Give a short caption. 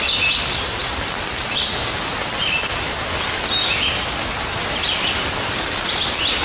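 Steady rain falling on leaves, with birds singing throughout in frequent short, high chirps and phrases.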